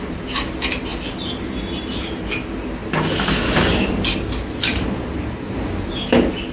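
Kitchen scissors snipping through raw goat intestine: a scattered series of short, sharp snips, with a louder knock near the end.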